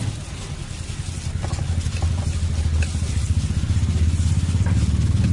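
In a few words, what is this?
vehicle engine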